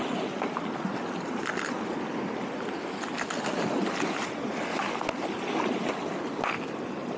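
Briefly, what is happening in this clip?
Water lapping steadily at the shore, with a few sharp clicks and taps from handling fishing tackle while a lure is being changed.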